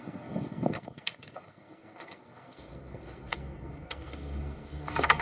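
Metal clicks and clinks of a 12 mm wrench working the nuts of a Toyota Hilux's viscous fan clutch as they are undone, with a cluster of clicks near the end. A low steady hum starts about halfway through.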